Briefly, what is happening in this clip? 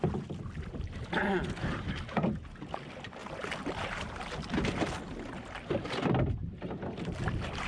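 Wind buffeting the microphone and choppy water splashing against a small outrigger canoe, an uneven rushing that swells and drops.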